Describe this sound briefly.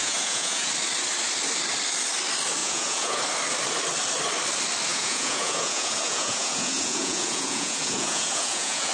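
Pressure washer jet spraying water against a van's side panels, rinsing them off: a loud, steady hiss.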